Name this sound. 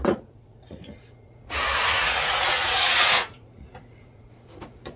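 rotary cutter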